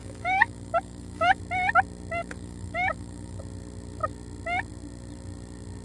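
Northern flicker giving a series of short, upward-sweeping call notes, about two a second, close to the microphone. The notes thin out and stop about four and a half seconds in.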